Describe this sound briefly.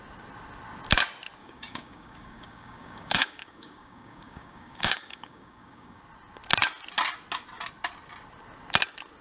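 Umarex Beretta PX4 Storm .177 CO2 air pistol firing.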